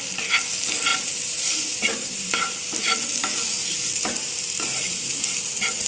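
Bitter gourd slices frying in oil in a nonstick pan, sizzling steadily, while a spatula stirs them with irregular scrapes and taps against the pan.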